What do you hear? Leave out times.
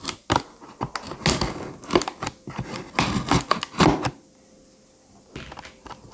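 Hands opening a cardboard retail box.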